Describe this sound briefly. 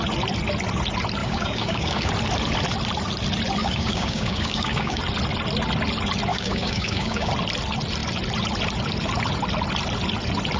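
Water pouring steadily in a thin stream from two small spouts on a toy tractor's water tank onto wet sand.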